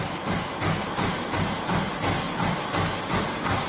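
Footfalls striking a motorised treadmill's running belt at a hard running pace, a steady rhythm of about three strikes a second, over the treadmill's steady running hum.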